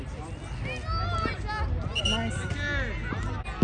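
Scattered shouts and calls from players and spectators at a youth soccer match. Near the end comes one sharp thud of a soccer ball being kicked.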